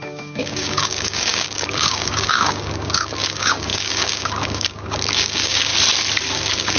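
Crunching of a crisp, deep-fried egg-batter vegetable pancake being broken and bitten into: a dense run of crackles starting about half a second in.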